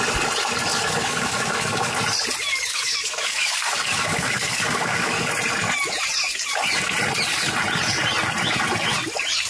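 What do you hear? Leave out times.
Spring water pouring from a pipe and splashing onto stones and hands as a man washes his face, a steady rush with brief lulls a few times. Birds chirp faintly over it.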